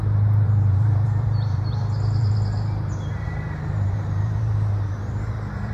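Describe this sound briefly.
A steady low mechanical hum.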